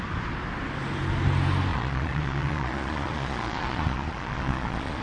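Steady low vehicle rumble with wind buffeting the microphone; a low hum swells about half a second in and fades about two seconds later.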